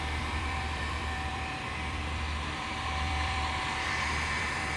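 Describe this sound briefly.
Steady outdoor background noise with wind buffeting the microphone.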